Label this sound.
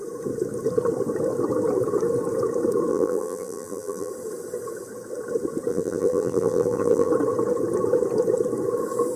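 scuba bubbles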